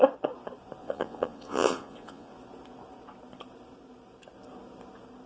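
Wet chewing of a bite of dill pickle: a string of quick clicks and smacks over the first two seconds, then only faint ticks.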